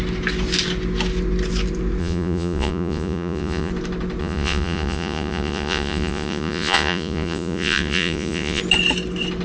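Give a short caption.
Scattered light taps and clicks of crisp fried taco shells and fish being handled over ceramic plates.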